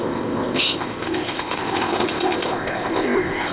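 A flock of domestic pigeons cooing while they feed, with many quick sharp ticks through the middle as they peck at grain.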